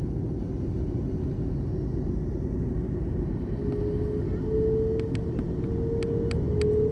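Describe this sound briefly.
Airbus A330 cabin noise: a steady low rumble from the jet airliner's engines and airframe.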